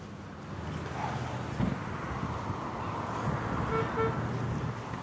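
Steady road-traffic noise, with a bump about one and a half seconds in and a brief pitched tone, a short toot, about three and a half seconds in.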